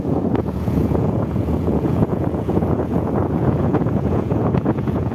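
Wind buffeting the microphone of a moving two-wheeler, a steady low rumble with the vehicle's road and engine noise beneath it.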